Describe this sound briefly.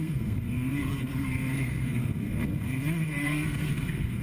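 Two-stroke motocross bike ridden hard around a track, the engine revving up and down over and over with the throttle and gear changes, mixed with wind noise on the helmet-cam.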